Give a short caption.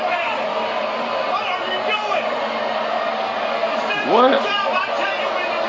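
Televised pro-wrestling match heard through the TV speakers.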